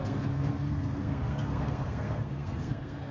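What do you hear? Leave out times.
A vehicle engine running steadily at idle, a low continuous drone, under the chatter of a crowd of people talking.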